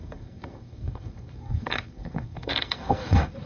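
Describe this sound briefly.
Handling noise from a phone and hand rubbing and brushing against carpet.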